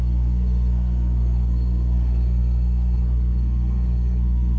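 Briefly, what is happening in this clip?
Semi-truck engine heard from inside the cab, a loud, steady low drone under way on the road.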